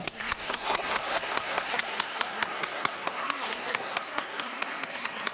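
Audience applause: many hands clapping at once in a dense, uneven patter that slowly dies down.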